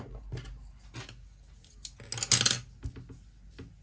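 Wooden coloured pencils being handled while colouring: a series of light clicks and scratches, with a brief louder scratchy rattle about two and a half seconds in.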